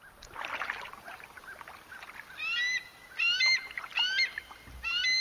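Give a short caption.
Bald eagle calling: four quick bursts of high, rising chirps, each burst a rapid run of notes.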